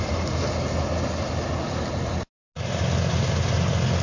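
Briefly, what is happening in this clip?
Combine harvester driven by a John Deere 5310's three-cylinder diesel engine, running steadily under load while cutting standing wheat, the engine drone mixed with the noise of the harvesting machinery.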